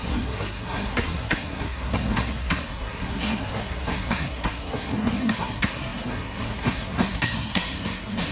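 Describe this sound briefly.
Express train passenger coaches rolling past, their wheels clicking over rail joints in a rapid, uneven clickety-clack over a steady rumble.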